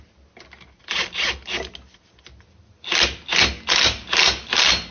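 Cordless drill driving a socket on an alternator's pulley nut in short trigger bursts: three near the start, then five louder ones in quick succession, tightening the pulley back on during reassembly.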